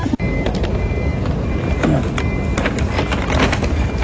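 Steady low rumble of vehicle traffic, with scattered light clicks and a few short high beeps.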